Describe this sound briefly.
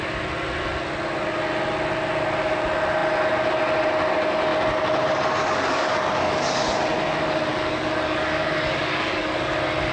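A lashup of Southern Pacific diesel-electric locomotives working a freight train.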